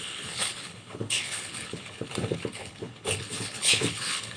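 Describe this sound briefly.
A spatula scraping and knocking against a stainless steel wok while broccoli and carrots are stir-fried. Many short irregular clicks and scrapes run throughout.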